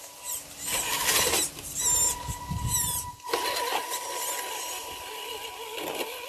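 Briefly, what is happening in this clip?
The electric motor and gearbox of an Axial SCX10 II RC rock crawler whining as it crawls up rocky ground, the pitch wavering with the throttle.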